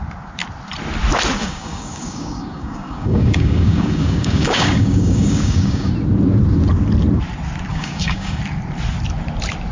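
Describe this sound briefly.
A baitcasting fishing rod swished through the air in a cast.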